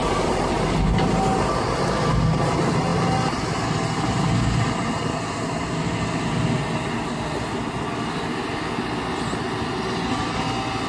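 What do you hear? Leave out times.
Kobelco SK140-8 hydraulic excavator working as it digs sand: its diesel engine and hydraulics run steadily, with repeated swells in the engine's note as the machine takes load.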